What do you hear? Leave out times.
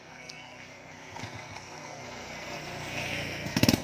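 A cow mooing.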